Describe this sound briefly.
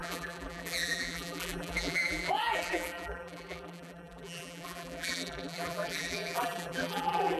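Badminton rally in a large indoor hall: repeated sharp cracks of rackets striking the shuttlecock, mixed with short squeaks of court shoes on the floor, with echo from the hall.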